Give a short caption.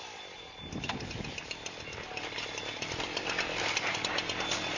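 Firefighter's gas-powered saw cutting through a house's shingled roof to vent the fire. It revs up, rising in pitch, and runs at full speed in three long bursts.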